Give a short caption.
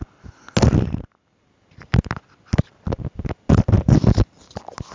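Loud rustling and scraping handling noise in several bursts separated by short silences.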